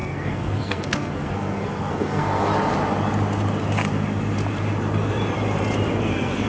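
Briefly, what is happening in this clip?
Audi R8's 4.2 V8 on its stock exhaust, idling with a low, steady hum, with a few faint clicks.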